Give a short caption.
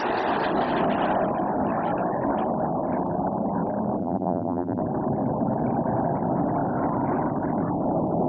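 Red Arrows' BAE Hawk T1 jets passing low over the sea.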